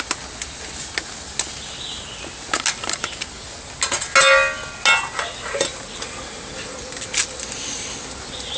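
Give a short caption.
Homemade tin-can gasifier stove burning nut shells.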